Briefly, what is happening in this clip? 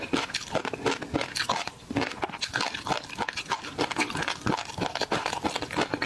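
Close-miked chewing of a mouthful of tobiko fish roe and peanuts in chili sauce: a dense, rapid crackle of tiny pops and crunches with wet mouth smacking.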